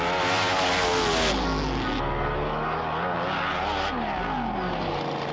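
Drag boat engines running loud, their pitch wavering and sliding down and up as they rev.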